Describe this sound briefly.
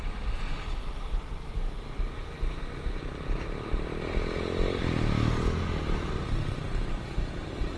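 Wind and road rumble on a bicycle-mounted action camera while riding. Motor vehicles pass close by.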